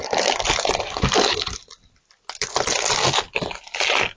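Plastic wrapping crinkling and rustling as a small fountain-pen box is handled and unwrapped, in two stretches with a short pause between.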